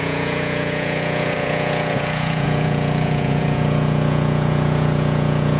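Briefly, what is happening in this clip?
Pressure washer running steadily under load, a loud even hum, while a foam cannon on its wand sprays soap foam.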